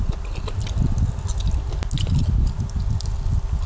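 A man chewing a mouthful of shrimp spring roll close to a clip-on microphone, with small wet clicks and squelches over a low rumble.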